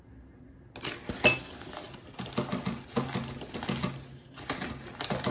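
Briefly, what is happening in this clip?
Metal spoon clinking and scraping in quick bursts of clicks, with a faint ring, as spoonfuls of cornstarch are scooped and tipped into a stainless saucepan.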